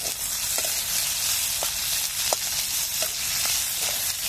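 Sliced onions, garlic and green chillies sizzling in hot oil in a karahi, stirred with a metal spatula that scrapes and clicks against the pan now and then.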